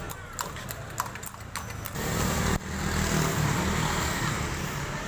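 Motorcycles passing in street traffic, their engines running loudest from about two seconds in. Before that come a few sharp clicks: horse hooves on asphalt.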